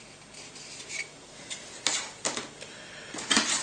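Plastic model-kit sprues being handled on a cutting mat: light rubbing and clicking of plastic, with a few sharper clacks about two seconds in and a cluster of clacks near the end as a sprue is set down.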